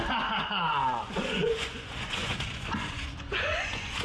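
Men laughing and chuckling, with voice sounds but no clear words, loudest in the first second and a half and again near the end.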